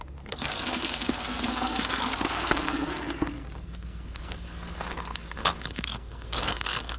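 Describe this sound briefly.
Crinkling of a plastic sap bag and clicks as it is handled.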